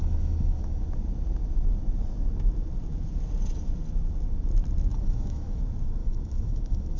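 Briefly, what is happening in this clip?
Low, steady road and engine rumble of a moving car heard from inside its cabin, with a few brief rattles.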